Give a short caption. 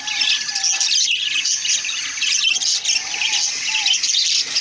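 Budgerigars chirping and chattering continuously in a dense run of quick high notes, with a lower wavering note coming and going.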